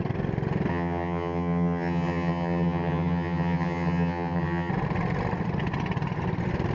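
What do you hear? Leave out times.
Kart engines running steadily at low, even speed as a pack of karts rolls along together, with no hard revving.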